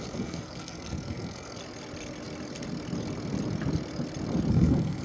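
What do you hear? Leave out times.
Bicycle riding noise: a steady rush of movement and wind on the microphone, with scattered clicks and rattles from the bike and a couple of louder gusts.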